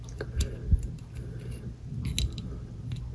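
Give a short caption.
A few faint, scattered clicks and scrapes of a small metal screw's captive end being fitted by hand into the handle scale of a Spyderco Manix 2 Lightweight folding knife.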